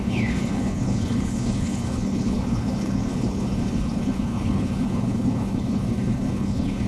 Soundscapes > Urban
AMBSubn-Summer Morning Birdsong in Neighborhood Cul de sac, Nearby pool pump, AC hum, train noise QCF Trussville Alabama Zoom H1n
Early summer morning in a wooded neighborhood in Central Alabama. AC Hum, Pool Pump, automated pool cleaner, distant train yard noise.
summer, Train